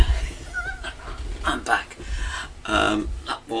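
Low bumps and thumps of a man moving back onto an organ bench at the start, followed by his indistinct talking.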